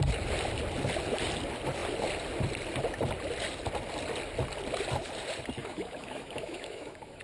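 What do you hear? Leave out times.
Kayak running a choppy riffle on a muddy creek.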